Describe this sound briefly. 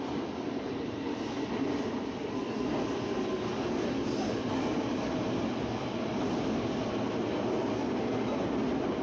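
Tokyo Metro 07 series subway train running, heard from inside the car: a steady rumble of wheels on rail with clacks at the rail joints.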